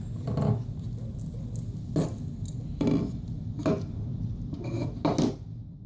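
Aluminium extrusion and 3D-printed plastic parts knocking and clattering against a tabletop as they are handled, about six sharp knocks, two of them in quick succession near the end.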